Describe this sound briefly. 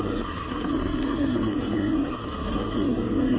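A 300cc two-stroke enduro dirt bike engine running at low trail speed.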